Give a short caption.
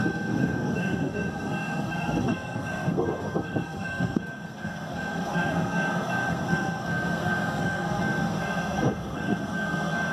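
Three diesel-electric locomotives moving slowly as a light-engine move.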